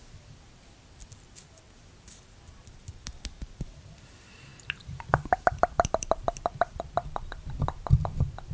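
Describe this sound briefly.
Close-miked crackling and clicking of stickers being pressed onto and peeled off a microphone.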